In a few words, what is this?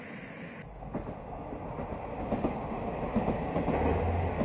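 train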